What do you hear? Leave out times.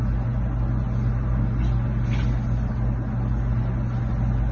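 A steady low hum.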